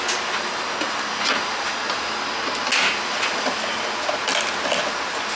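Sparse light clicks and knocks of hand-work on plywood and hardware, with one sharper knock about two and a half seconds in; later small clicks come as a small wooden knob is fitted and turned onto a bolt.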